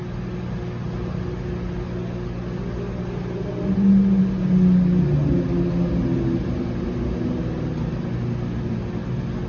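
Whirlpool MWX201 mechanical microwave oven running, giving a steady electrical hum. About four seconds in, a louder wavering tone joins the hum for about two seconds.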